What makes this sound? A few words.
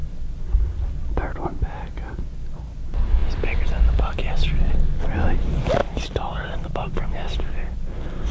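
whisper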